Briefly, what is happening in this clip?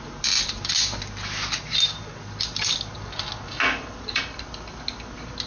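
Light metal clinks and taps, with a few louder knocks, as machined collet-closer parts are handled and fitted onto a lathe spindle, over a faint low hum.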